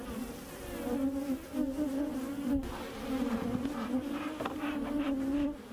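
Honey bees buzzing loudly close to the microphone, the pitch wavering as they circle and fly past.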